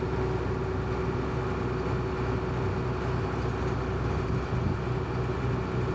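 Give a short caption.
New Holland TX65 Plus combine harvester's diesel engine running steadily at idle.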